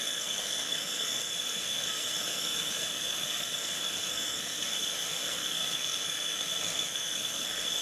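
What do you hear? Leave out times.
KitchenAid mini food processor's electric motor running steadily at full speed, a constant high whine, its blade whipping heavy cream that has thickened to whipped cream but not yet turned to butter.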